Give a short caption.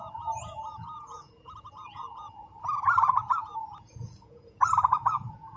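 Zebra dove (perkutut) cooing in its cage.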